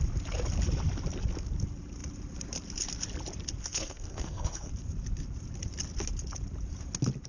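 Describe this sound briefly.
Wind on the microphone and water slapping against the hull of a small inflatable boat.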